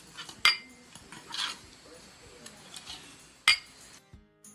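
Metal spoon stirring a dry spice rub in a glass bowl, scraping through the grains and clinking against the glass, with two sharp clinks: one under a second in and one near the end.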